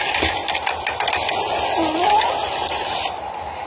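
Dry hulled coffee beans rattling and clicking as a hand stirs them in a plastic bowl, winnowing off the last of the papery husk. A soft hiss runs under the clicks and stops a little after three seconds in.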